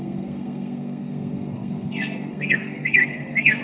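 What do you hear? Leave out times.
Chalk-browed mockingbird singing.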